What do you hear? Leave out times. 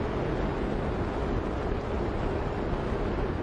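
Heavy wind rushing over the microphone of a camera on a sport motorcycle at speed, with the bike's engine running steadily underneath.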